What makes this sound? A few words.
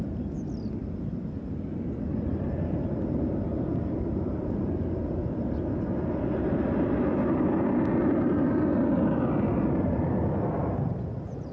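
jet engine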